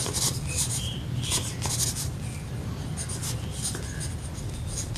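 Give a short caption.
Pencil sketching on paper.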